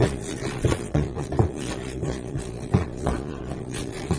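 Hands rolling and pressing a log of bread dough on a countertop: soft, irregular thumps and rubbing, over a steady low hum.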